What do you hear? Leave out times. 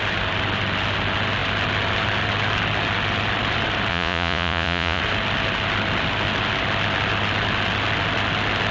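RC airplane's motor and propeller running steadily, picked up by the plane's onboard camera microphone under a loud, steady rush of wind noise.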